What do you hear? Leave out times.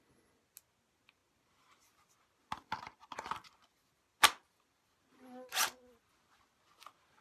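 Power drill backing screws out of a door's hinge plates and jamb, in several separate runs of the motor.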